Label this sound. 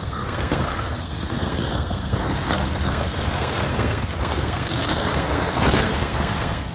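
plastic sheeting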